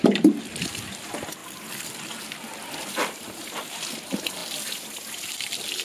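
Watering can with a rose head drilled with enlarged holes sprinkling nematode solution onto soil and ground-cover plants: a steady hiss of falling water, with a few soft knocks near the start.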